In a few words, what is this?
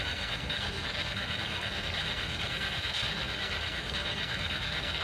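spirit box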